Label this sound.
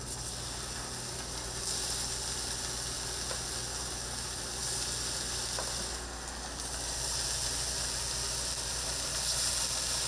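griddle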